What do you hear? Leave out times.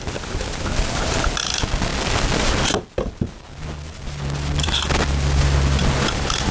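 Beyblade spinning tops clashing and scraping in a plastic stadium: a run of sharp clicks and rattles.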